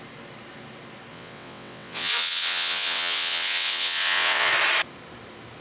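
Handheld plasma cutter cutting 16-gauge cold-rolled sheet steel along a straightedge: a loud, steady hiss of the arc and air starts about two seconds in, dips briefly near four seconds, and cuts off suddenly about five seconds in.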